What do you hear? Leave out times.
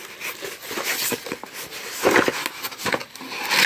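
Cardboard box being opened and handled, its flaps and the papers inside rustling.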